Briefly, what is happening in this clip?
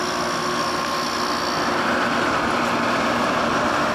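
Haier HWC05XCB window air conditioner running in cooling mode: a steady fan whoosh over the low hum of its Highly compressor. The sound is smooth and nice and quiet, a compressor in good working order.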